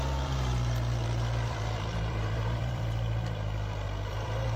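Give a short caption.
Kubota tractor's diesel engine running at a steady speed under load, pulling a rotavator with a disc harrow behind it through tilled soil.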